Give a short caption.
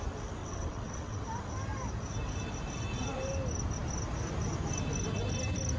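A cricket chirping.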